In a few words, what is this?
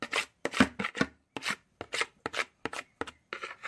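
spoon scraping bowl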